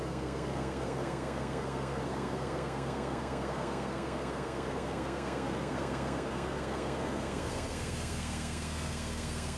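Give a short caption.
Grob G-109B motor glider's piston engine and propeller droning steadily in cruise, heard from inside the cockpit.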